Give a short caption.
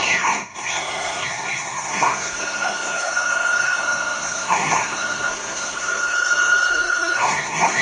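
Stepper motors driving the axes of a homemade CNC router on a test run, starting after a brief silence: whines that rise and fall in pitch as each move speeds up and slows down.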